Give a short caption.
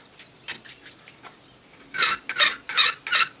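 Hand file scraping across the saw-cut edge of a small piece of metal angle held in a bench vise, in quick back-and-forth strokes, smoothing off the rough saw cut.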